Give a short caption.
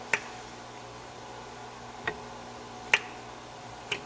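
About a dozen sharp, irregular taps and clicks on a plastic feeding dish as eastern Japanese common toads snap at mealworms. A faint steady hum sits underneath.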